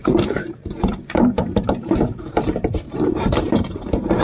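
Boiler flue pipe being worked into place, with irregular knocks and scraping as it is pushed and shifted in the wall opening.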